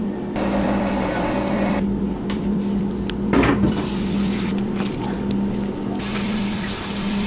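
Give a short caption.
Commercial kitchen background noise: a steady, evenly pulsing hum under a hiss.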